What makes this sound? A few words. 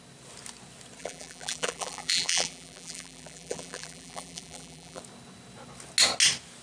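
clicker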